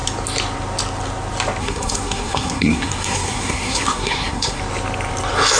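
Soft cake being chewed and eaten close to the microphone: quiet wet mouth sounds and small clicks of a fork or spoon. There is a short low thump about two and a half seconds in, over a faint steady hum.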